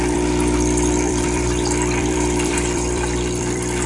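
SOBO SB-248A electromagnetic diaphragm aquarium air pump running at its minimum setting, a steady hum.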